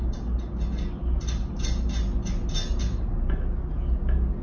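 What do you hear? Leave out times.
Small metallic clicks and ticks as a bolt and nut are fitted and tightened by hand on a stainless steel chrome wire dish-drainer rack. The clicks come irregularly, in quick clusters, over a low steady hum.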